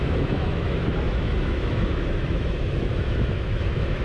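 Wind rushing over the microphone and the rumble of a moving motorbike, heard from the rider's seat: a deep, steady rush with no breaks.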